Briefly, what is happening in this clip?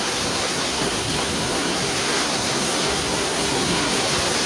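Grout-cleaning equipment running on bathroom tile: a steady, unbroken rushing hiss of spraying water.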